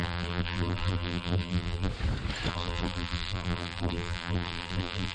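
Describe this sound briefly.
Wind rushing over the microphone on a fast mountain-bike descent, over the steady rumble of knobbly tyres on a dirt trail, with frequent sharp rattles and knocks from the Orange Stage 6 full-suspension bike as it hits bumps and roots.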